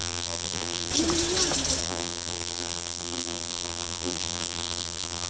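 Steady rush of the Staubbach waterfall, with water dripping and spattering in many short sharp ticks, and people's voices murmuring faintly on the path.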